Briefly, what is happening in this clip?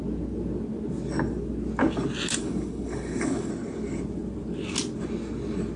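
A handful of light clicks and taps as a paint marker and a small diecast car body are handled on a wooden board.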